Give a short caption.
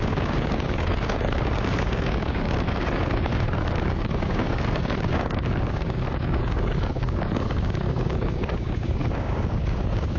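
Loud, steady wind buffeting on the microphone of a moving motorcycle at speed, with the bike's engine hum faintly underneath.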